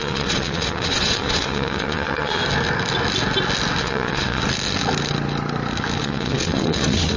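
Street traffic: motorcycle and car engines running close by, with frequent small clicks and rattles over the steady noise.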